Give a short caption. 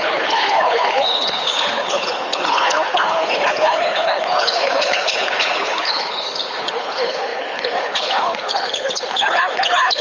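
Basketball game on an indoor hardwood court: the ball bouncing and striking the floor again and again, under players' shouts and spectators' chatter in an echoing sports hall.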